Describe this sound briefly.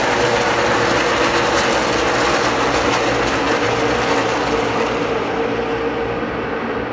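NASCAR Cup stock cars' V8 engines running around the track.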